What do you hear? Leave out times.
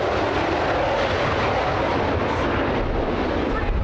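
Lockheed Martin F-22 Raptor on landing approach.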